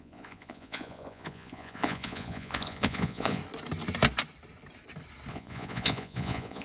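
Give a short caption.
Hands handling a wiring harness and fitting its cable into the plastic toilet-cassette compartment.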